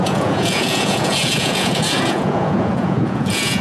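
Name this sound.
metal scraping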